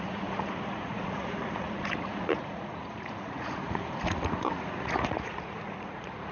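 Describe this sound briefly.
Choppy river water rushing and lapping against an inflatable kayak, with a few sharp splashes and knocks.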